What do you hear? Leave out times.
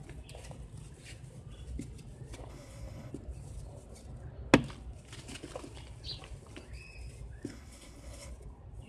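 Dry sand-cement chunks crushed and crumbled by hand in a plastic bucket: gritty crunching and crackling, with sharp cracks as blocks snap.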